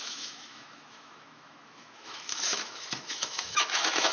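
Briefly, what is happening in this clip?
Light clicks and knocks of items being handled on shelves.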